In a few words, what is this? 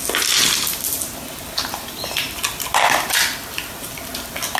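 dog toy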